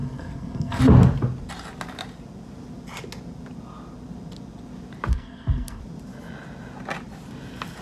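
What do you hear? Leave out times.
Scattered knocks and brief rustles of plastic iced-coffee cups and a foil dessert tin being picked up, shown and set down on a table.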